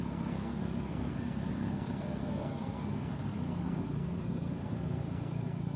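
Steady, loud mechanical drone like a running engine, a low hum under an even hiss.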